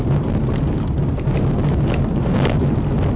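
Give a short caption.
Renault Oroch pickup climbing a rough dirt road, heard from inside the cab: a steady engine drone with a low hum and tyre rumble, broken by scattered knocks and rattles from the bumpy track.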